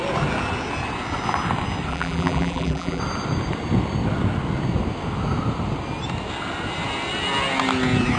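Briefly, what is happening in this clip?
Radio-controlled P-47 Thunderbolt model plane's engine and propeller droning as it flies overhead, the level swelling and dropping as it passes.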